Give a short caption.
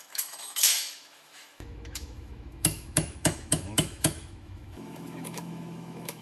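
Steel hammer striking a tubular steel drift, about a dozen sharp metallic blows in quick runs, driving a tapered roller bearing onto a shaft of a ZF 16-speed truck gearbox.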